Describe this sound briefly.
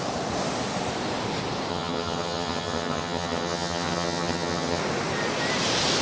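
Surf washing onto a sandy beach.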